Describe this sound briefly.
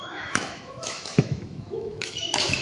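Badminton play in a large hall: several sharp strikes and thuds from rackets hitting shuttlecocks and feet landing on the wooden court.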